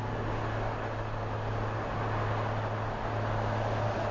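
2018 Honda Gold Wing's flat-six engine running at steady cruising speed, a constant low hum under even wind and road noise on the rider's helmet-mounted microphone.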